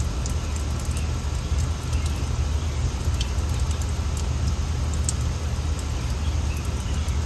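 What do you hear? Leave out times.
Steady garden ambience: a low rumble under an even hiss of a water fountain, with faint scattered chirps of insects and birds.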